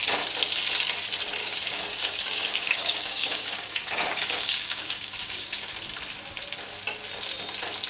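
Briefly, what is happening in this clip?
Whole topa kul (sour Indian jujubes) sizzling in hot mustard oil with black mustard seeds in a metal kadai, stirred with a metal spatula that scrapes the pan now and then.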